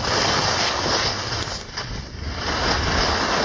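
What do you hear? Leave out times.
Wind rushing over the microphone of a skier going downhill, mixed with skis scraping and swishing over packed snow, rising and falling in swells as the turns go.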